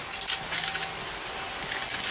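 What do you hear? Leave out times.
Scissors snipping into the pleated sides of paper muffin cups: many short, sharp cuts at irregular intervals.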